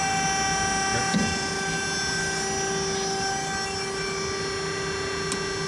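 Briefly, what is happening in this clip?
Scotchman dual-operator hydraulic ironworker's motor and hydraulic pump running steadily, a constant hum.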